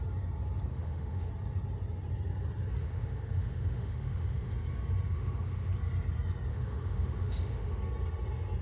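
A steady low rumble, with a faint tick about seven and a half seconds in.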